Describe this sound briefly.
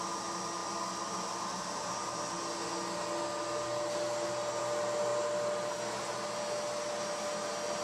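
Homemade CNC router table's router running steadily as its bit carves a board, over the steady rush of a dust collector. A few whining tones start and stop along the way.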